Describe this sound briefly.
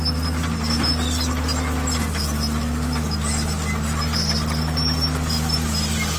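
Diesel engine of heavy earthmoving machinery running steadily.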